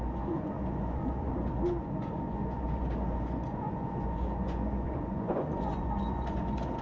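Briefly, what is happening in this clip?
Odakyu Line limited express train running at speed, heard from inside the passenger car: a steady low rumble and running noise with a constant tone over it and scattered light clicks.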